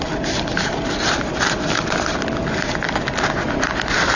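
Folded origami paper rustling and crinkling as unit parts are handled and slotted together into a cube, with irregular small paper clicks and a few sharper snaps.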